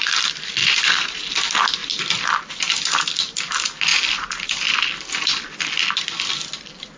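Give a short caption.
Hands crushing dry, brittle soap curls, making rapid crisp crunches in three runs.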